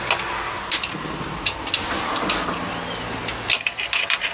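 Light metallic clicks and taps of tools and hardware being handled during work on a motorcycle's wiring and starter area. The clicks are scattered at first and come quicker, several a second, near the end, over a steady low hum.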